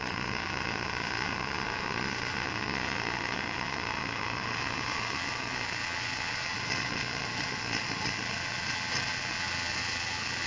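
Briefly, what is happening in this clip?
2004 Carlton SP4012 stump grinder running steadily, its engine held at working speed while the cutter wheel grinds into a stump.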